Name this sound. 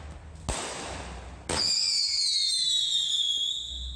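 fireworks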